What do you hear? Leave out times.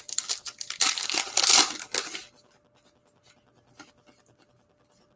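Trading cards being handled and slid against one another.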